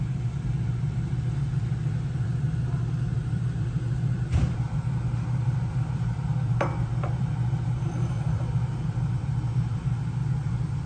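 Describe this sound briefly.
Steady low mechanical hum running throughout.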